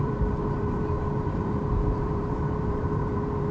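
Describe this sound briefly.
Cabin noise of a Boeing 737 MAX 8 taxiing: its CFM LEAP-1B engines at idle give a steady tone over a low rumble.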